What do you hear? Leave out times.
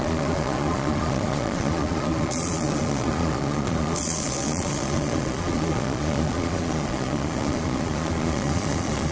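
Heavy truck on the move: diesel engine running under tyre and road noise.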